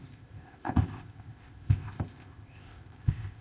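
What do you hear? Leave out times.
Output coupling flange of a Velvet Drive marine transmission being worked onto its shaft by hand: scattered clicks and knocks of metal parts.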